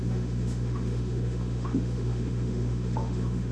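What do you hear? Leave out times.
Aquarium water trickling with scattered small drips and plinks over a steady low hum from the tank's equipment.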